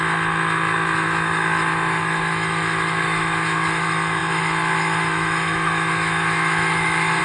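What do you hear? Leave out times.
RC harbour boat's 380-size brushed electric motors running at a steady speed.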